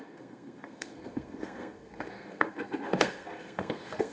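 A cardboard box being handled and its lid lifted open: faint rubbing and light taps of cardboard, with one sharper knock about three seconds in.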